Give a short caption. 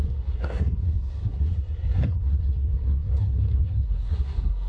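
Steady low rumble of a running motor vehicle, engine and road noise.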